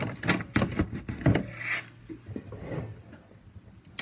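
Sharp clicks and knocks of a ceramic wax warmer being handled and switched on: a quick run of clicks in the first second and a half, the loudest about one and a half seconds in, then a few softer knocks.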